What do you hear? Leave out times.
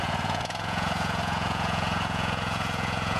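Grillo G110 walk-behind tractor's single-cylinder engine running steadily under way as it pushes a buck rake through cut hay, with a few brief dips in level.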